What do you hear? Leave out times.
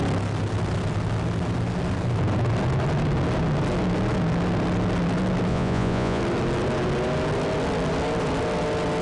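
Dirt-track modified race car's V8 engine, heard loud from inside the car, running hard under racing load. Its pitch drops and climbs again several times as the driver lifts for the corners and gets back on the throttle.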